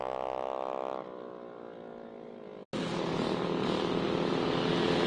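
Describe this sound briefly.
Mini bike's small four-stroke engine revving hard on a test pass after timing, rocker and carburetor adjustments. The engine note holds steady.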